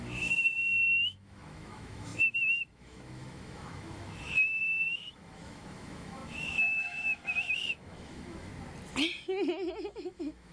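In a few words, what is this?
whistling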